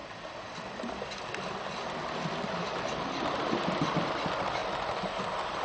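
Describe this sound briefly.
H0-scale model train of Roco / L.S. City Nightline coaches running past on the layout's track.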